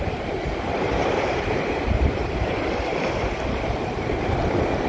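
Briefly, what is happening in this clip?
Choppy open water splashing and rushing alongside a boat, with wind buffeting the microphone in irregular low gusts.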